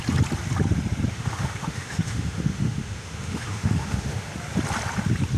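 Small sea waves lapping and washing onto the shore, with wind rumbling and buffeting on the microphone. A wave washes in a little louder about five seconds in.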